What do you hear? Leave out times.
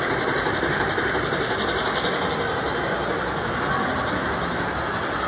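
Model passenger train running along the layout's track, a steady mechanical running noise of wheels and motor.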